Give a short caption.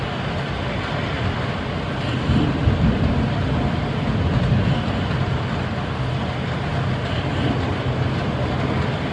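Steady rain falling during a thunderstorm.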